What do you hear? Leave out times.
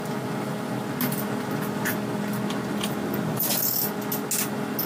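Sharp small clicks and taps, about a dozen at irregular intervals, over a steady low hum, from small tools and camera parts being handled on a workbench.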